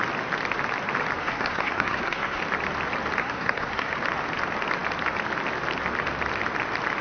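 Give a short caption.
A large concert audience applauding, with dense, steady clapping throughout.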